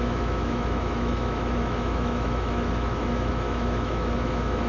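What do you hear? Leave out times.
2010 Trane XL15i heat pump outdoor unit running in heat mode: its Alliance scroll compressor hums steadily under the fan.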